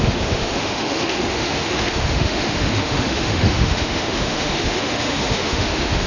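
Heavy rain pouring down steadily, an even, unbroken hiss of water hitting surfaces.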